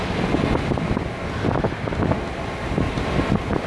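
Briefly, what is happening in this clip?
Metro station escalator running during a ride down it.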